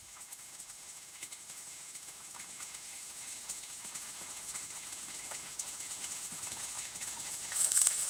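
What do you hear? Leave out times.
Water gushing and trickling steadily into a garden pond.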